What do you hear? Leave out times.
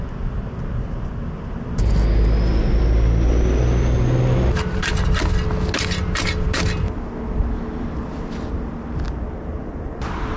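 Hands and a level scraping and tapping in a trench as crumbled dirt is packed under a PVC sewer pipe to set its slope, with irregular scrapes, crumbles and knocks.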